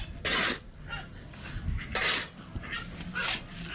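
Shovel scraping into a pile of sand on hard ground, three short rough scrapes about a second and a half apart.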